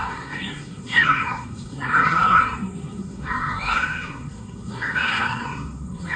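Domestic cat meowing over and over: a string of long, wavering meows, one about every second and a half.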